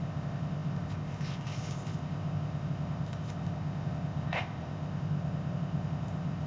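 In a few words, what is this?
machine hum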